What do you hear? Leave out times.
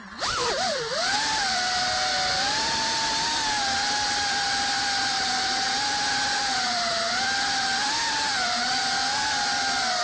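GEPRC Cinelog35 FPV drone's brushless motors and propellers.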